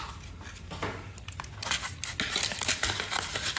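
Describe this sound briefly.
Cardboard window box and clear plastic packaging being handled and opened, rustling and crinkling with irregular small clicks as a die-cast toy tank is slid out.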